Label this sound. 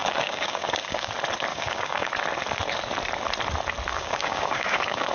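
boiling pot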